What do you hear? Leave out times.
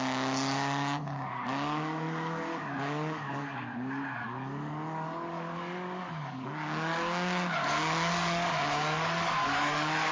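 Nissan S13 drift car's engine revving up and down over and over as it slides, with tyres squealing and skidding through the drifts.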